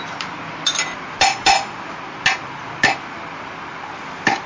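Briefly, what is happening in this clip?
A heavy cleaver chopping on a thick wooden cutting board.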